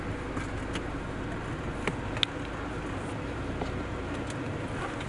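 Force Gurkha's diesel engine running, heard as a steady low rumble inside the cabin, with a couple of sharp clicks about one and a half seconds in.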